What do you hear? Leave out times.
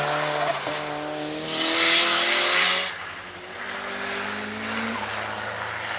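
Nissan 200SX race car driven hard through a cone slalom, its engine revving up and down over and over. Tyres squeal in the turns.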